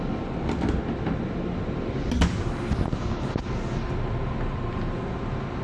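Metro-North M3 railcar running: a steady low rumble inside the car, with a few sharp knocks and rattles, the loudest about two seconds in.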